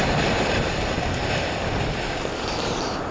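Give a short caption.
Snowboard sliding over snow, with wind rushing over the microphone.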